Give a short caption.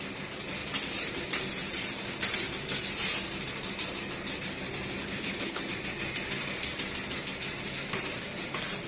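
Motorized sieving machine running steadily while sifting granulated palm sugar: a constant motor hum with brief, irregular bursts of rattling hiss.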